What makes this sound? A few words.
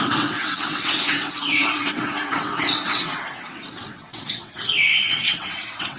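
bird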